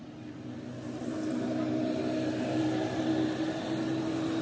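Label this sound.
vehicle engine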